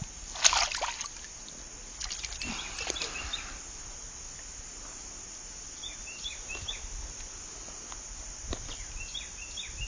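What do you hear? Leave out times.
A bird calling again and again in short bursts of several quick downward-sliding chirps, over a steady high hiss.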